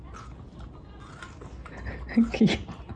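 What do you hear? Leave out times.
Boston terrier biting and chewing a crisp piece of watermelon held in its owner's fingers, small crunching clicks throughout.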